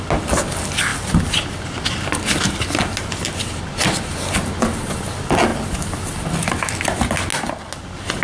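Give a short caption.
Matte plastic sleeves of a banknote album crinkling and clicking under gloved fingers, in scattered irregular clicks.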